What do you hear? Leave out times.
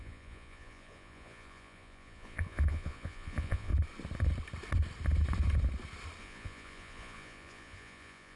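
Whitewater rapids rushing steadily past a kayak.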